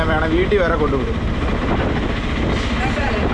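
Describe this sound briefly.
Auto-rickshaw engine running with a steady low rumble as the vehicle drives, with a voice over it.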